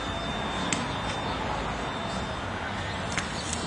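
Steady city street ambience: a low rumble of distant traffic, with a few faint clicks.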